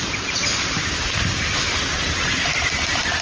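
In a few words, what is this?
camera shutter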